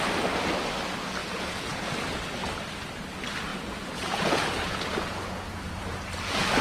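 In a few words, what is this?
ocean waves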